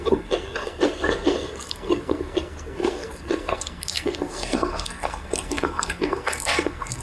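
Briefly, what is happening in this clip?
Close-miked biting and chewing of crispy fried chicken, the coating crunching in quick sharp crackles.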